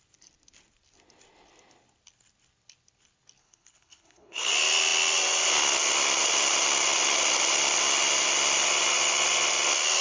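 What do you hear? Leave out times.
Power drill boring into a concrete foundation wall for Tapcon screws.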